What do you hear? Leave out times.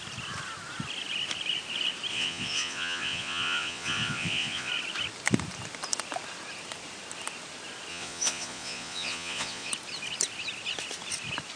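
Hands squishing and mixing wet green masala paste with yogurt in a pot, soft wet squelches and small clicks.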